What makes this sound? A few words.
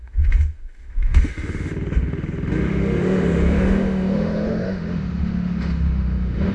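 motorcycle engine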